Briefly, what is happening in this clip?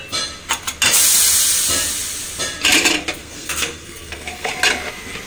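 Steam hissing out of an aluminium pressure cooker as its whistle weight is lifted with a utensil to release the pressure.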